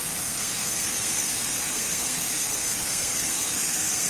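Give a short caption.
Water pouring down the face of a concrete dam spillway into a pool.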